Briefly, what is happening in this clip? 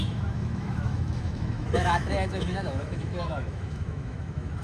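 Street ambience: a steady low traffic rumble.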